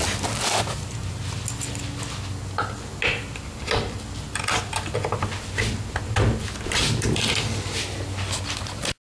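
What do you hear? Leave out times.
Scattered clicks and light knocks of handling as an AR-15 upper receiver is seated on a plastic vise block and its two retaining pins are pushed in.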